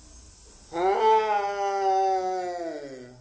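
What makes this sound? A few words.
woman's cry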